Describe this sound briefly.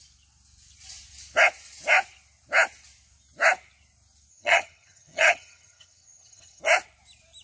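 A dog barking at a turtle in play, in about twenty short, sharp single barks at an irregular pace. The barks come in quick runs.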